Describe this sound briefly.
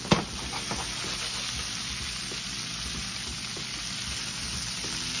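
Asparagus spears sizzling in a nonstick frying pan, a steady hiss.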